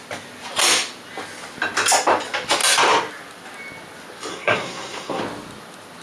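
Dishes and cutlery clattering against a metal kitchen counter in a few sharp knocks: one about a second in, a quick cluster around two to three seconds, and a lighter one near five seconds.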